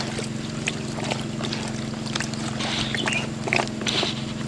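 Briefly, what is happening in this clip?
Hands squelching and slapping through raw fish pieces in a basin of wet marinade, with many short wet clicks.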